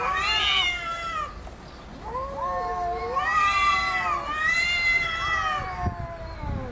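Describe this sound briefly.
Cats yowling (caterwauling) in an aggressive standoff.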